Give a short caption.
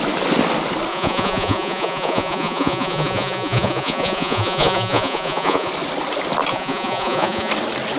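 Shallow creek flowing steadily over a sandy bed.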